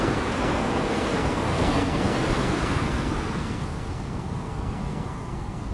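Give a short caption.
Ocean surf.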